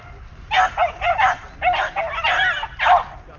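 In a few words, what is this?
beagle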